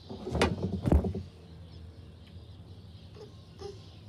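Two sharp knocks about half a second apart, typical of a phone being handled and set down, followed by a faint steady background.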